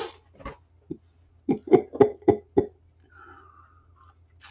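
A person takes a faint sip from a small glass, after a quick run of about five short sharp clicks or knocks a little under two seconds in. A low steady hum runs underneath.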